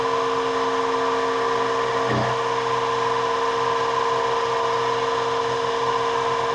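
Sieg X2 mini mill's spindle running with a fly cutter taking a light 2-thou finishing pass on a metal part: a steady machine whine made of several steady tones, smooth and without chatter. A brief knock about two seconds in.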